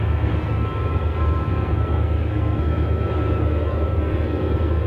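Freight train hauled by TCDD DE 24000-class diesel-electric locomotives running away into the distance: a steady low rumble from the wagons on the track, with a faint steady high tone over it.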